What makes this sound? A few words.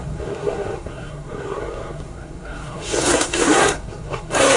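noodle slurping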